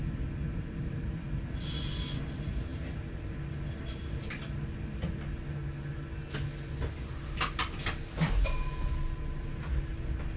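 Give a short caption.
Low running rumble of a diesel multiple unit heard from its driver's cab, slowly fading.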